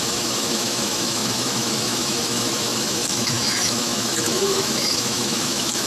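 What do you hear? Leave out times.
A fork clicking faintly against a bowl a few times while noodles are eaten, over a steady background hiss.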